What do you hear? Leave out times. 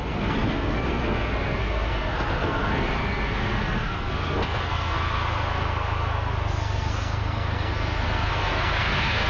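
Motorcycle engine running under the rider's wind and road noise as the bike rolls through a junction and a roundabout.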